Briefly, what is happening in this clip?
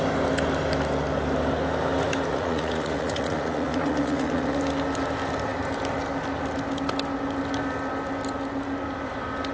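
Diesel engine of a Bobcat compact track loader running steadily under load while dragging logs with its rear grapple, a constant engine hum that eases slightly as the machine moves off.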